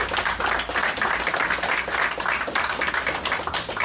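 A small group of people applauding, many quick overlapping hand claps.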